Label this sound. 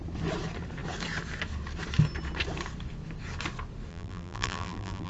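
paper pages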